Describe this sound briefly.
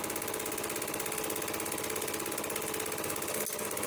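Cine film projector running: a steady, rapid mechanical clatter with an even hum underneath.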